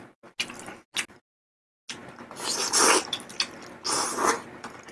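Mouth sounds of eating: soft wet chewing clicks and smacks, then after half a second of silence, loud slurps of malatang broth from a spoon, the strongest about three and about four seconds in.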